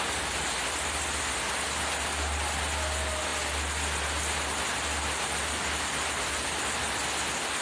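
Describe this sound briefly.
A steady, even hiss.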